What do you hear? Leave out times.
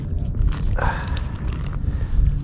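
Wind rumbling on the microphone.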